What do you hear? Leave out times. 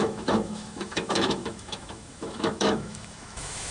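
Irregular small metal clicks and light knocks as nuts and bolts are threaded by hand through a bike fork mount into an aluminium ute tray.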